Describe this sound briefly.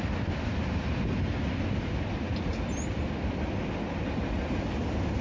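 Freight train of mixed cars (autoracks, tank cars, covered hoppers) passing close by, its steel wheels rolling over the rails. The sound is steady and loud.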